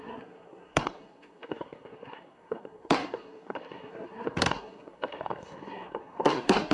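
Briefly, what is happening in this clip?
A 500-gram aerial repeater cake firing 3-inch shells.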